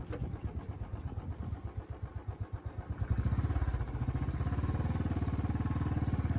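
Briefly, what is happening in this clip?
Royal Enfield Bullet's single-cylinder engine running as the motorcycle rides a rough dirt track, its separate firing pulses plainly heard.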